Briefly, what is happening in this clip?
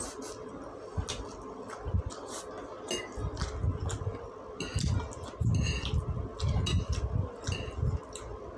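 A person eating fried noodles and a half-cooked egg: a metal fork and spoon clicking and scraping against a plate at irregular moments, along with mouth sounds of chewing.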